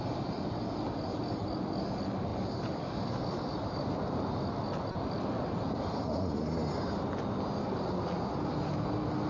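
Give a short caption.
Insects chirring steadily in summer vegetation.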